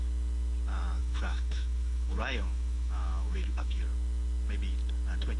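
Loud, steady electrical mains hum, with a man's voice speaking faintly into a handheld microphone over it.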